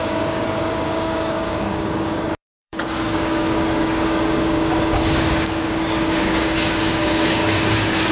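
Bystronic Xact Smart press brake running with a steady hum, broken by a short dropout about a third of the way in. From about halfway a fast, even pulsing, about four a second, joins the hum as the machine is worked.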